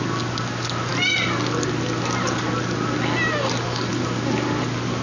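Hairless kittens mewing: one thin, high mew about a second in, then fainter mews around three to four seconds in.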